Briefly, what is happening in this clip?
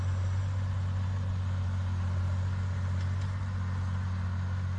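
Heavy diesel engine running steadily under load, a constant low drone.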